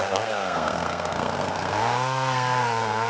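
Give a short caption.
Gasoline chainsaw revved a few times.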